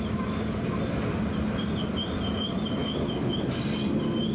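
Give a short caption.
Freight cars of a passing train rolling by, a steady rumble of wheels on rail.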